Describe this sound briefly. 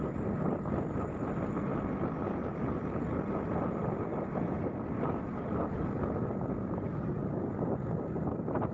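Wind rushing over the microphone of a moving motor scooter, with the scooter's engine running steadily underneath.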